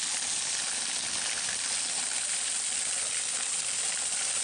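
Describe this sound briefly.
Waterfall's steady rush of falling water.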